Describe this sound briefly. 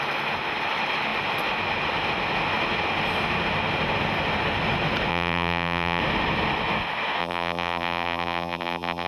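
Steady urban traffic noise from road vehicles.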